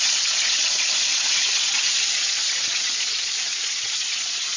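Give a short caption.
Fish pieces frying in hot oil in a frying pan.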